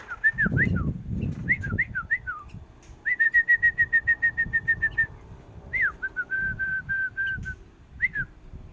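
A caged bulbul singing clear whistled notes. Quick rising-and-falling phrases come first, then a rapid even run of about seven notes a second around the middle, and a series of slower level notes near the end.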